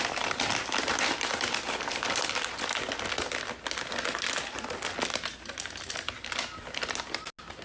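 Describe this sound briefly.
Wrapping paper crinkling and rustling as it is folded and pressed around a small box by hand, in many quick irregular crackles.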